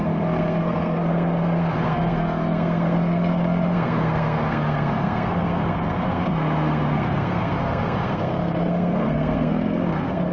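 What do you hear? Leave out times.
Yamaha WR450F dirt bike's single-cylinder four-stroke engine running under way, its note holding steady for stretches and stepping up and down a few times.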